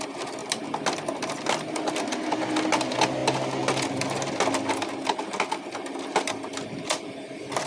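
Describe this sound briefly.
Irregular clicks and rattles of a screwdriver and plastic parts being handled inside a Brother MFC-J3530DW inkjet printer during disassembly.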